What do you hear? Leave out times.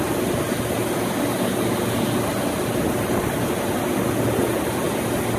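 Heavy engine running steadily while the tender's crane lifts a concrete block on heavy chain.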